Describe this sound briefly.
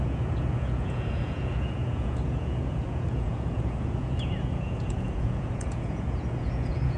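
Steady low outdoor rumble with a few faint high bird chirps and soft clicks.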